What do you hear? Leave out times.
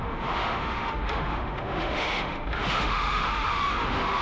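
Car tyres skidding and squealing over loud road noise.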